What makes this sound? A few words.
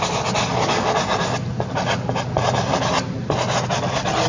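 pastel stick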